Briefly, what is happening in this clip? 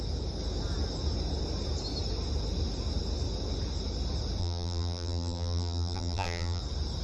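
Insects chirring steadily in one high, even band, over a low steady rumble.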